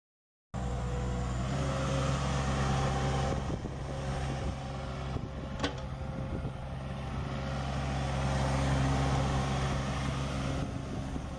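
Diesel engine of a 2000 Kubota KX61-2 mini excavator running steadily under load as its boom and bucket are worked, starting abruptly about half a second in. A single sharp click sounds about halfway through.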